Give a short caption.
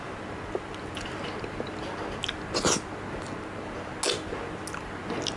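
Soft, wet chewing of ripe durian flesh.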